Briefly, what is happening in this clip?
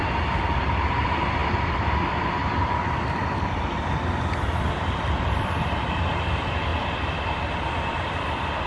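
Double-stack intermodal freight train rolling along the main line, with a steady rumble of wheels on rail that slowly fades as the train moves away.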